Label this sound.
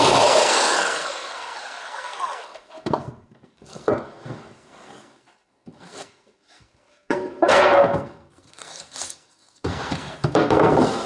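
jigsaw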